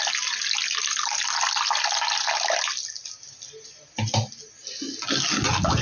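A bowl of water poured into a hot kadhai of tomato purée, hissing and splashing, stopping about two and a half seconds in. Near the end a steel ladle knocks and scrapes against the pan as the soup is stirred.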